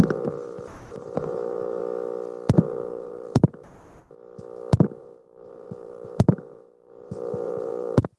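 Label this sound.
electrical buzz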